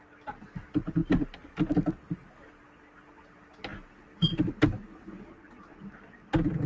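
Computer keyboard typing in three short bursts of key clicks.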